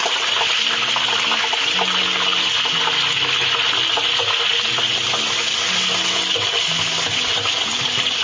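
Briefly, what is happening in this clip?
Hot cooking oil sizzling steadily in a wok, full of fine crackles, as spring onions, celery leaves and daun salam and lime leaves fry in it until wilted. A soft low tune of stepping notes runs underneath.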